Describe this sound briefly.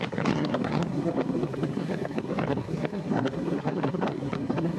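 Easterly gale buffeting the microphone, loud and continuous, over high-tide storm waves breaking and surging across a flooded seafront road, with frequent sharp splashes and gusts.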